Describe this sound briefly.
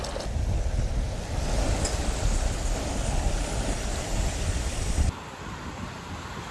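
Gusty wind buffeting the microphone over waves breaking on a rocky lakeshore, the gusts coming and going.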